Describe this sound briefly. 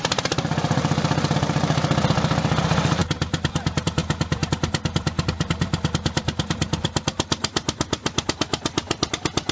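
Landini CV55-60 tractor's single-cylinder hot-bulb two-stroke engine pounding out a fast, even beat under ploughing load.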